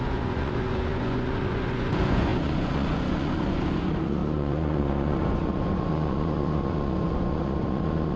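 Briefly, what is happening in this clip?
A small boat's motor running steadily at speed, with wind rushing over the microphone.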